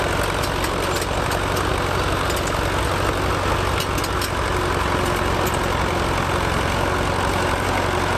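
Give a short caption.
Fordson County crawler bulldozer's engine running steadily under load as the machine pushes soil with its dozer blade.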